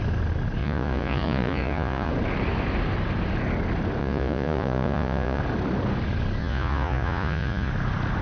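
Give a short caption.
Paramotor engine and propeller running in flight.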